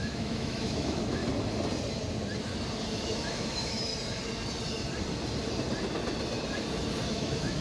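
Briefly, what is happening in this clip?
Double-stack intermodal freight train's well cars rolling past close by: a steady loud rumble and clatter of steel wheels on the rails.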